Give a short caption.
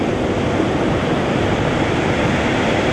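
Small waves breaking and washing up a sandy beach.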